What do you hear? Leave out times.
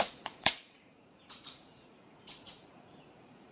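An alligator's jaws crunching and cracking on prey.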